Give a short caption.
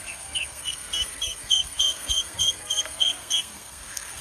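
Ducklings peeping.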